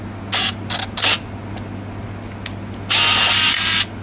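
Film camera shutter firing: a few short clicks in the first second and a half, a single sharp click a little later, then a longer mechanical whirr of just under a second near the end.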